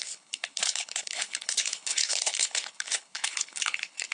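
Clear plastic wrapping around a bar of soap crinkling and crackling in the hands as it is pulled open, in quick irregular crackles that are busiest about a second to three seconds in.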